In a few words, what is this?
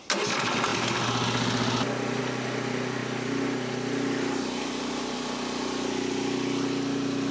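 sawmill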